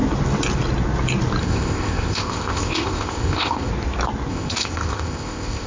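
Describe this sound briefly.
Close-miked ASMR sounds of gummy candy being handled and eaten: scattered sharp, sticky clicks and smacks.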